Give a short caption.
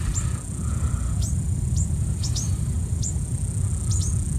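Outdoor wetland ambience.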